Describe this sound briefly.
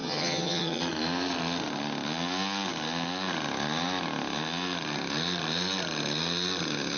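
Large-scale RC aerobatic airplane's engine and propeller running hard while the plane hovers and manoeuvres low, the throttle and tone swinging up and down continuously.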